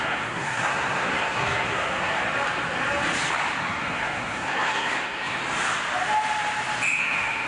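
Ice hockey rink ambience: a steady wash of spectator chatter and skating noise, with a brief high tone near the end.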